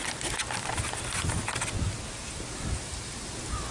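Light clicks and taps of the outboard's metal water pump housing and its rubber impeller being handled, a quick irregular run of them in the first two seconds, then quieter.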